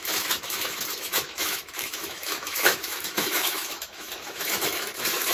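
Plastic packaging crinkling and crackling steadily as it is handled and pulled open, with many irregular sharp crackles.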